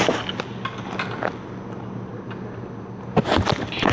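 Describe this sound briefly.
Irregular clicks, taps and rustling from objects being handled close to the microphone.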